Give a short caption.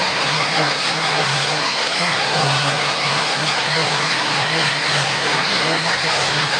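Electric random orbital sander running steadily on the table's epoxy river, wet-sanding the cured epoxy with fine-grit wet/dry paper. Its motor pitch shifts slightly now and then.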